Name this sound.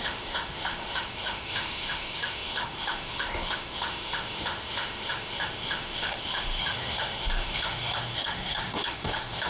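toy dog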